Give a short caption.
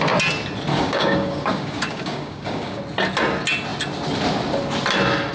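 Irregular metallic knocks, clanks and clicks of a truck's rear disc brake caliper and brake pads being handled and pulled off by hand.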